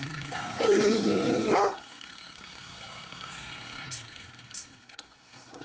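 ATV engine running steadily while a dog barks loudly over it, about a half to one and a half seconds in. The engine then drops suddenly to a fainter, more distant running, with a few scattered clicks.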